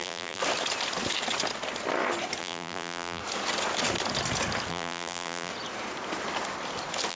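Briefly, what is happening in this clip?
Ragley Blue Pig mountain bike rattling and knocking as it is ridden over paving and up steps: sharp clatters in clusters.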